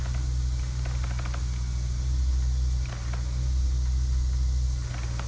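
An engine running steadily at low speed, a low even hum, with a few light clicks scattered through it.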